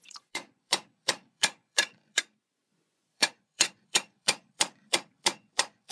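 Hammer blows on a metal plate held in a bench vise: sharp metallic strikes at about three a second, with a pause of about a second midway.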